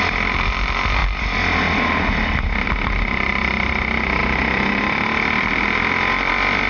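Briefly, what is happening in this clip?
Racing kart engine running hard on a lap, its pitch rising and falling as the driver accelerates out of and lifts into corners, heard from an onboard camera on the kart with a steady rushing noise underneath.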